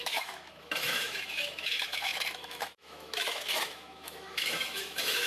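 Ice cubes rattling and clinking into clear plastic cups in several short bursts as the cups are filled with ice.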